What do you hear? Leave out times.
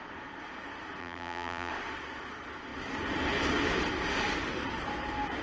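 Road traffic in a tunnel.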